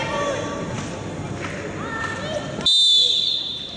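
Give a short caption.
Three short, shrill referee's whistle blasts over the murmur of voices in an indoor wrestling arena.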